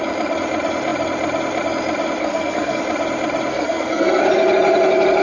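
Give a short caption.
Simulated tank engine from a Tamiya full-option RC tank's sound unit, played through its built-in speaker.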